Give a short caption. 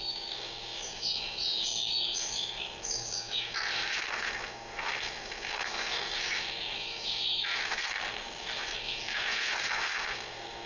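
Small birds singing and chirping in the woods.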